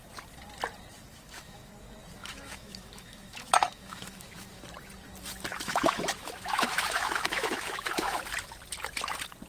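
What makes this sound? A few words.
water splashing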